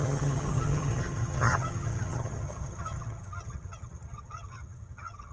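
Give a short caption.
Domestic geese honking.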